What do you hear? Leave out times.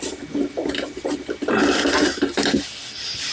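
Hands handling the back casing and stand of an Acer all-in-one computer: scattered clicks, taps and rubbing.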